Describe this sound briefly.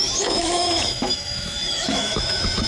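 RC rock crawler's brushless motor and Stealth X transmission whining in short bursts, the pitch gliding up each time throttle is applied, while the tyres and chassis knock and scrape on the rocks.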